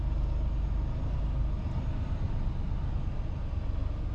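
Semi truck's diesel engine running with a steady low rumble.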